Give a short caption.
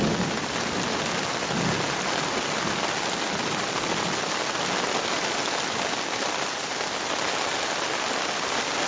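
Heavy thunderstorm rain hissing steadily.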